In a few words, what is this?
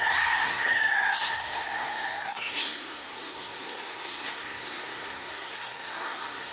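rooster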